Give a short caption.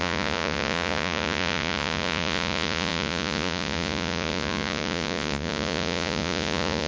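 Heavy hurricane-driven surf, waves of 7 to 10 feet breaking around and under a pier's pilings: a steady, unbroken wash of surf noise, with wind on the microphone.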